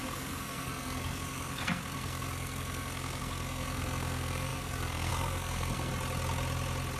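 Steady engine idling drone, with a single sharp knock about one and a half seconds in.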